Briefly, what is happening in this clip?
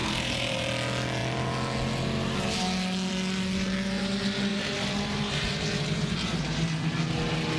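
Several race car engines running hard around the circuit at once, their notes rising and falling in pitch as they accelerate and change speed.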